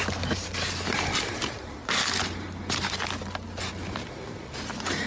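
Old newspaper rustling and crinkling in the hands as it is pulled out and unfolded, in irregular bursts, the loudest about two seconds in.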